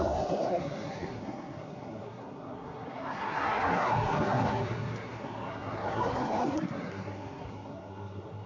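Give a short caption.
Road traffic: cars driving past on a highway one after another, each swelling up and fading away as it goes by, about six passes in all.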